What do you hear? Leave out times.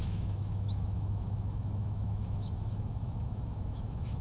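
Outdoor ambience.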